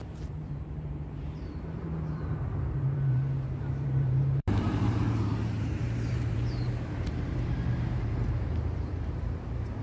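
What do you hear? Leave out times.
A vehicle engine running with a low hum that steps up and down in pitch as its speed changes.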